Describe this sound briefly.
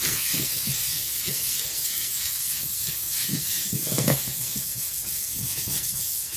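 Crumpled paper towel rubbed back and forth over the surface of a New Wave wooden artist's palette, a faint steady rubbing. It is working a thin liquid into the wood to tone it.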